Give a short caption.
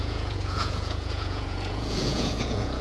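Honda Grom's single-cylinder engine running through its stock exhaust while the bike rides a grassy trail, its pitch shifting a little with the throttle, under a rush of wind and brush noise on the helmet microphone.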